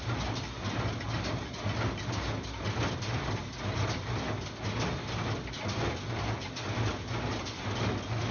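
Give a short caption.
New Holland small square baler running in the field, pulled by a tractor whose engine gives a steady low hum, the machine's pickup tines and works keeping up a dense, even clatter as it gathers and bales hay.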